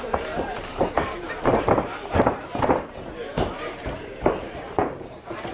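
Voices from the crowd and corners shouting in short bursts during a grappling match, mixed with scattered thuds and knocks as the grapplers work against the cage and go down to the mat.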